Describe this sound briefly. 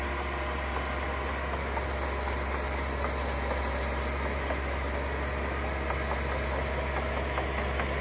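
Heavy diesel earthmoving machinery running with a deep steady rumble.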